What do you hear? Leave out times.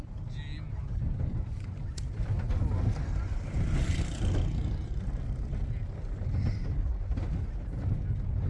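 Steady low rumble of a vehicle driving on an unpaved dirt road, heard from inside the cabin.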